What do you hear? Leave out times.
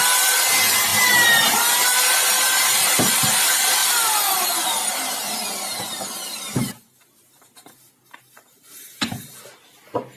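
Electric drill mounted in a homemade drill stand boring into plywood.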